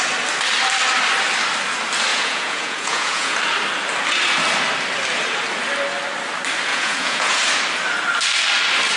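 Ice hockey skates scraping and carving on the rink ice: a run of sudden hissing scrapes every second or two, mixed with the knock of sticks and puck.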